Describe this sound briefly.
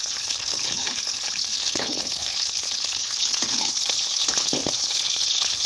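Cauliflower florets frying in hot oil in a steel wok: a steady sizzle, with the slotted spoon scraping and knocking against the pan now and then as the pieces are stirred to brown.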